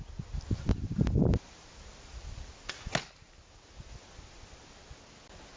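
A crossbow bolt striking a paper phone book: one loud, sharp impact a little over two and a half seconds in, just after a fainter snap of the crossbow firing from 40 yards away.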